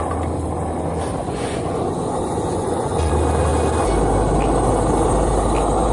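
SOTO ST-310 butane camping stove burning with a steady hiss of gas flame under a kettle, a sound likened to a hawker's char kway teow wok burner. It grows a little louder in the second half.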